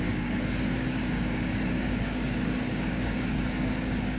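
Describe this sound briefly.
Backhoe loader's diesel engine running at a steady pace with a constant low hum while its arm scoops and dumps earth.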